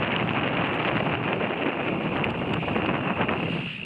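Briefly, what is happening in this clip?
Mountain bike riding fast down a dirt singletrack: steady wind rush on the camera microphone mixed with tyre noise on the dirt and frequent small clicks and rattles from the bike.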